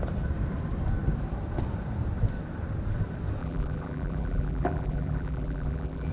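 Steady low rumble of city street noise, with a few faint clicks.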